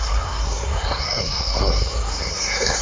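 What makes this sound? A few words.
footsteps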